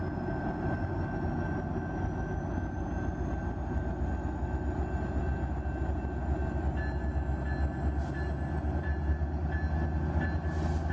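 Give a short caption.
HO scale model Amtrak diesel locomotive running as the train pulls away, a steady low hum under a thin high whine that climbs slowly in pitch as it speeds up.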